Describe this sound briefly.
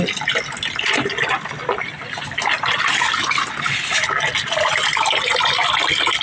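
Water splashing and dripping as freshly caught squid are handled in a tub of water and dropped into a plastic bucket.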